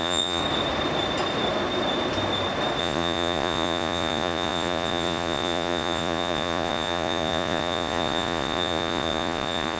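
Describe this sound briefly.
Hydraulic power unit of a 150-ton rubber moulding press running: a steady mechanical hum with a constant high whine, and a few faint clicks.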